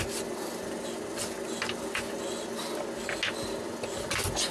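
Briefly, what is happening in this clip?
A chef's knife chopping peeled cassava root into chips on a cutting board.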